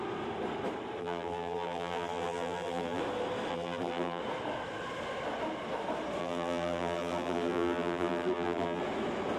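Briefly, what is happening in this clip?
Osaka Metro Midosuji Line subway train pulling out of the platform, its motors whining upward in pitch as it accelerates over the noise of the wheels on the rails.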